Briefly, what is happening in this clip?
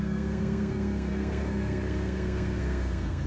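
ATV engine running under way, its pitch falling and rising several times as the throttle is eased off and opened again, over a steady rush of noise.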